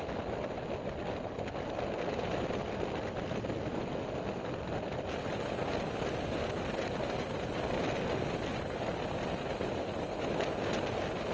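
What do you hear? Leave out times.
Motorcycle riding along a road: a steady mix of engine and wind rush over the microphone, growing slightly louder as it goes.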